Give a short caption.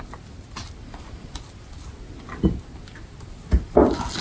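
A wire whisk and spatula working thick batter in a glass mixing bowl: a few light knocks and taps.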